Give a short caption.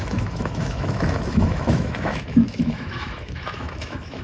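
Two-wheeled steel-framed hand cart with wooden side panels rolling over gravel, its frame rattling with an irregular clatter and a few louder knocks.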